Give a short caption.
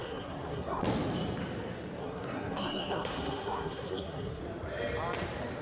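Badminton rally in a large hall: sharp cracks of rackets striking the shuttlecock.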